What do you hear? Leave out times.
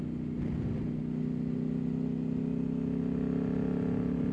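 CF Moto 800MT Explore's parallel-twin engine, breathing through a decat link pipe fitted in place of the catalytic converter, under way on the road. Its note climbs steadily as the bike pulls.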